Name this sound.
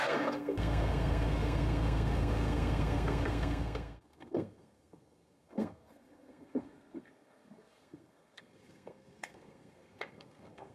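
truck cab entry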